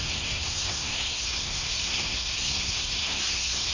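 Cicadas (riang-riang) droning in a steady, high-pitched chorus.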